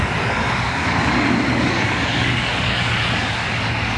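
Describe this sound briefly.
Low rumble of a jet airliner slowly fading away as it recedes, over the steady hiss of highway traffic.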